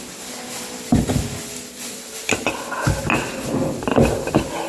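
Kitchen clatter: dishes and utensils being knocked and set down, several sharp clinks and knocks in an irregular run over a few seconds.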